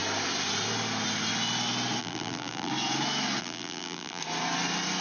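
Nissan Patrol Y61 engine working hard under load as it climbs a steep mud bank, its note rising a little and then holding. There are two short sharp knocks about four seconds in.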